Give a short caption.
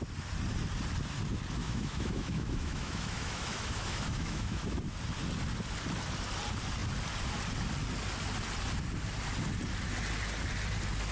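Fast-flowing river rushing over stones, with wind buffeting the microphone.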